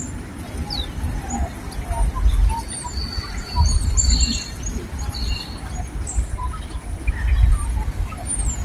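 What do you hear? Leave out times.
Small birds chirping and twittering in short calls and quick falling whistles, over a low, uneven rumble.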